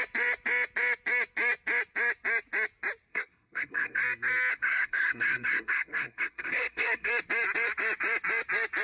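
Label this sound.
duck call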